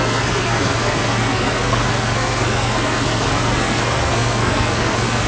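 Waterfall cascading over rock: a steady, even rush of falling water.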